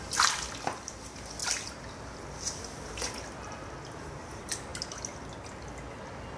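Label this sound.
dripping water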